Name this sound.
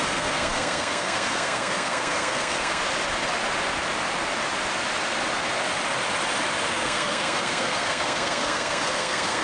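water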